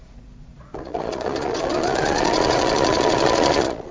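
Janome sewing machine stitching a wide zigzag to attach lingerie elastic to stretch fabric. About a second in the motor starts and its whine rises as it speeds up, then it runs steadily at a rapid, even stitch rate and stops just before the end.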